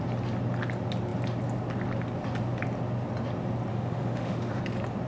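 A wooden spoon working through pappardelle coated in cheese sauce in a baking dish: soft wet squishing with many small, scattered clicks, over a steady low hum.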